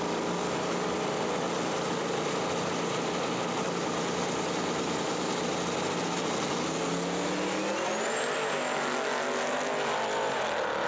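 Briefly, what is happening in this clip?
Two drag cars, a twin-turbo 2015 Mustang GT V8 and an old square-body pickup, running loud at the starting line.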